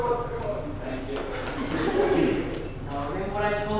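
Young performers' voices in a large hall: a held, drawn-out vocal call at the start and another about three seconds in, with indistinct talk between.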